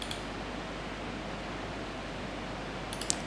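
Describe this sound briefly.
A few faint, scattered computer mouse clicks over quiet room hiss.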